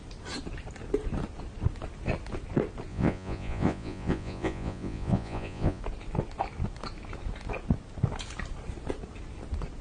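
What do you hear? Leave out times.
Close-miked chewing and biting of tender pressure-cooked bone-in chicken in tomato sauce: irregular wet mouth clicks and smacks, with a few sharper, louder smacks scattered through.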